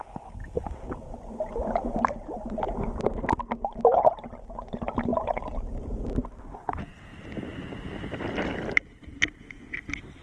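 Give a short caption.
Sea water sloshing and splashing against a floating waterproof camera at the waterline, with wind on the microphone.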